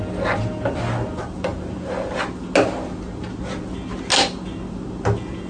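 Plastic squeegee rubbing and tapping over a vinyl decal on an outboard cowl, then a sharp clack, the loudest sound, about four seconds in as the squeegee is set down on the wooden table, followed by a lighter knock.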